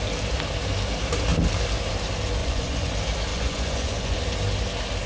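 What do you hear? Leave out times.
Vegetables frying gently in a pan, a steady low sizzle.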